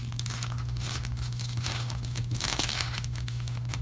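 Foil wrapper of a Magic: The Gathering play booster pack being torn open by hand, crinkling throughout and loudest about two and a half to three seconds in.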